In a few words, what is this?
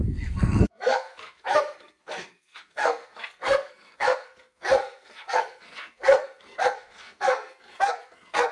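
dog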